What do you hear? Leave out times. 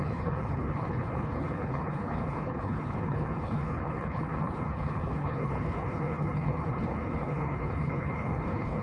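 Steady drone of an Airbus A319 in flight, heard inside the cabin over the wing: its CFM56-5B jet engines and the rushing airflow, deep and unbroken, with a faint steady high whine on top.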